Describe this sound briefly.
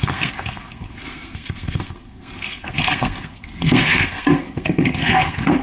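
Raw chicken wings squished and tossed by hand in lime juice and seasoning in a plastic bowl: wet squelching and slapping in an irregular run.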